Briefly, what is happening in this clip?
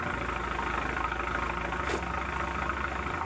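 MK4 Volkswagen Jetta's turbocharged 2.0 engine idling through a homemade 3-inch turbo-back exhaust with two small race mufflers in a row.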